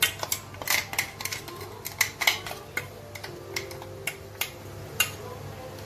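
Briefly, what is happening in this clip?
Metal spoon clinking and scraping against a steel mixer-grinder jar as thick ground paste is knocked out into a pot.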